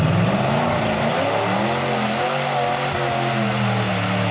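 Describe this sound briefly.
Lifted four-wheel-drive trucks' engines revving hard through a mud pit, the pitch climbing, holding and dropping again and again as the throttle is worked.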